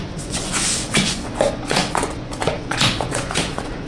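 Playing cards being drawn from a deck and laid down on a table mat: a string of light, irregular card clicks and slaps.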